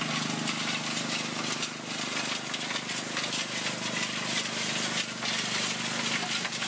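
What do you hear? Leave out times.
15-yard-an-hour gold trommel running: rock and gravel clattering and tumbling inside the rotating steel screen drum, over a steady engine drone.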